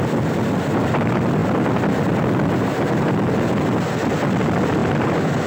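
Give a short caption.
Moving passenger train heard from an open carriage window: a steady rush of wind on the microphone over the rumble of the carriages on the track.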